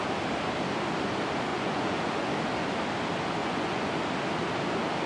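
Victoria Falls in the dry season: the steady, even rush of water plunging into its gorge.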